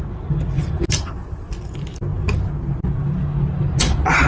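Close-miked eating sounds: scattered soft clicks of a metal spoon and fork against a bowl of meatball soup, and one short breathy sound about four seconds in, over a low steady hum.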